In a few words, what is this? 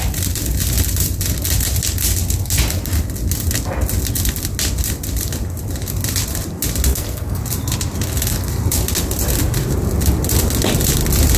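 wind noise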